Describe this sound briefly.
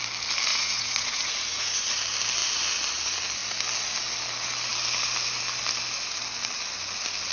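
Ribeye steak sizzling in hot oil in a pan, stood on its edge and held against a wooden spatula to sear the side.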